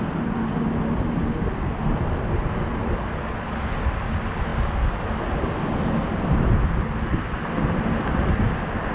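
Wind buffeting the microphone of a moving bicycle ride, over a steady rolling noise with a faint low hum.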